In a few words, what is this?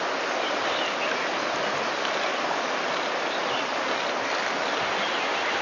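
river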